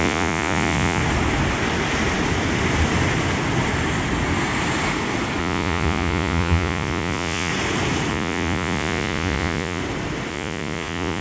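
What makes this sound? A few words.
ocean surf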